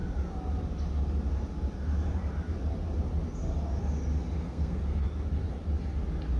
Cra., Medellín, Antioquia, Colombia - Ambiente barrio
Noviembre 9. El Poblado, Transversal 2
6.201793, -75.563104
5:40 am
Coordenadas:
Barrio el poblado, transversal 2
Descripción: Sonido en la madrugada en un barrio en el poblado.
Sonido tónico: Ambiente y sonido atmosfera del lugar.
Señal sonora: Personas que se escuchan hablando a veces en el fondo.
Técnica: Micrófono Estéreo con el celular.
Tiempo: 2:29 minutos
Integrantes:
Juan José González
Isabel Mendoza Van-Arcken
Stiven López Villa
Manuela Chaverra
November 2021